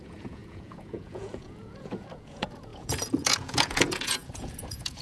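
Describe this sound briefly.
A run of sharp clicks and knocks from fishing tackle being handled on a bass boat's deck, over a steady low hum.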